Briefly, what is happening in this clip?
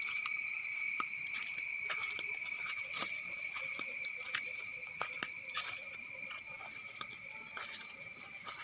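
Steady, high-pitched drone of insects that slowly fades, with scattered light crackles of footsteps on dry leaves and soil.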